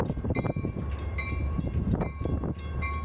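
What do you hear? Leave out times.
Metra bilevel commuter train passing close by, its wheels clicking steadily over the rail joints.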